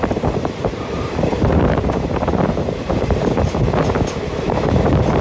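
Indian Railways passenger coaches passing close at speed: a loud, steady rumble with a rapid, irregular clatter of wheels on the rails, and wind buffeting the microphone.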